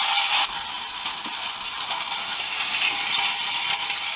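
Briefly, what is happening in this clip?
Wheel-less bicycle's angled tread belts (chains with rubber tread) screeching and rattling against asphalt as it is pedalled, a steady hissy scraping with a faint whine.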